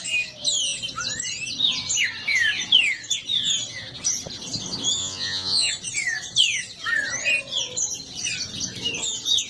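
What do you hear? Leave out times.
Green-winged saltators (trinca-ferro) singing in dispute: a dense, unbroken chatter of quick, high, down-slurred chirps, many overlapping.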